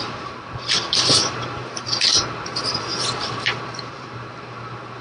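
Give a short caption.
Hands handling a skein of yarn and its paper label.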